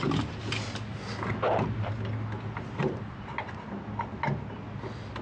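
Scattered light clicks and knocks from hands and hand tools working on a surface-mount electrical outlet box and its thick wiring, over a faint steady low hum.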